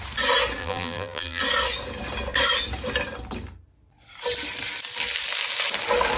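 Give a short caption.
Cubes of steamed bun frying and sizzling in hot oil in a wok, stirred with scrapes and knocks against the pan.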